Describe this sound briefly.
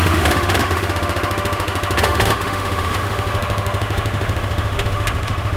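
Yamaha Grizzly 700 ATV's single-cylinder engine running under load as it is ridden off a trailer and through snow.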